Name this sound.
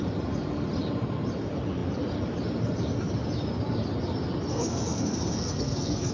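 birds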